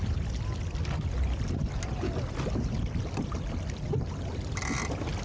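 A 29er skiff sailing under spinnaker: wind rumbling on the microphone and water rushing along the hull, with scattered light knocks and a brief hiss of spray a little past four and a half seconds in.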